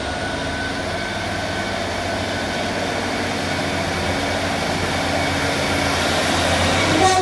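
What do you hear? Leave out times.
Diesel passenger trains at a station platform.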